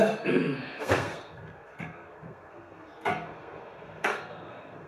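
A few words of voice at the start, then three separate knocks or clunks: one about a second in, then two more about a second apart near three and four seconds in, with low room noise between.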